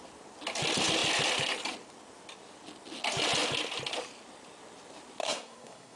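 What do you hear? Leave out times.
A vintage minibike's Briggs & Stratton 5 hp flathead engine is being started.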